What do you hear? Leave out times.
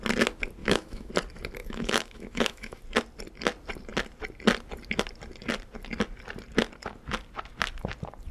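Close-miked crunching and chewing of a small chocolate-coated ice cream bite, its hard chocolate shell cracking between the teeth.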